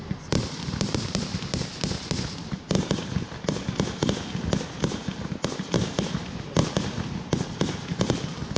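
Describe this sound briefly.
Fireworks going off in quick, irregular succession.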